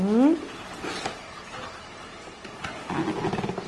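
A short rising vocal sound just after the start, then soft rustling and a few light clicks of a cardboard gift box being slid open, with a louder rustle about three seconds in.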